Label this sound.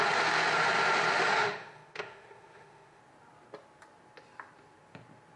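blender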